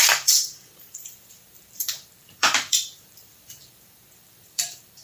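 Close-miked eating sounds from a seafood boil: short wet smacks and clicks of mouth and fingers, a few in the first second, a cluster around three seconds in, and one more near the end.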